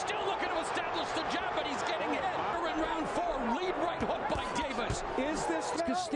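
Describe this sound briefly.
Ringside sound of a boxing bout: several voices shouting over one another, with frequent sharp smacks of punches landing on gloves and bodies.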